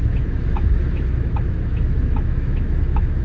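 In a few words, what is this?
turn signal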